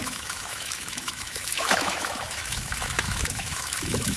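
Water trickling and splashing steadily as it runs through a narrow cut in a mud bank and falls into a woven fish trap, with a brighter splash about two seconds in.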